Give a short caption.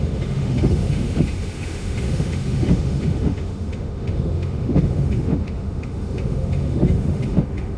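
Car being driven, recorded from inside by a dashboard camera: a steady low rumble of engine and tyre noise, with a faint, regular ticking above it.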